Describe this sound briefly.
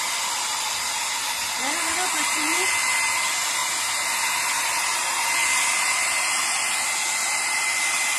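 Nova NHP-8100 1200 W foldable hair dryer running steadily.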